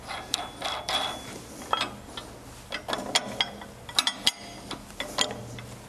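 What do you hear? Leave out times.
Steel parts of a John Deere 50 series drill opener clinking and knocking against each other as the coil spring and firming wheel arm are worked onto the pivot pin by hand. The sound is irregular metallic clinks and taps, some ringing briefly, over a steady low hum.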